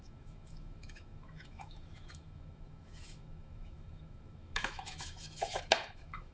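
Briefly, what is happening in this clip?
A cardboard trading-card box is opened and its card packs handled: soft scrapes and taps.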